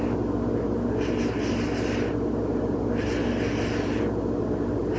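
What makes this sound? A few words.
blowing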